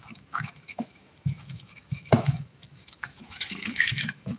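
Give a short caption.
Hands squishing raw red snapper pieces through a thick spice-paste marinade in a steel bowl: faint, irregular wet squelches and clicks.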